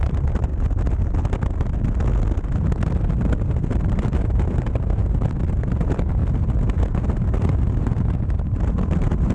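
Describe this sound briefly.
Caterham Seven race car's engine running hard at racing speed, heard onboard, with heavy wind buffeting on the open-cockpit microphone.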